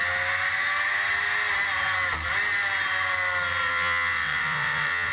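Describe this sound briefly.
Onboard sound of a Formula Predator's single-seater's 600cc motorcycle engine under racing load. The engine note falls and climbs again several times as the car slows into corners and accelerates out, with a constant rush of noise over it.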